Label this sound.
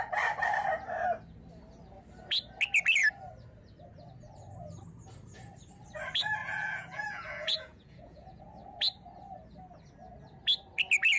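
bulbul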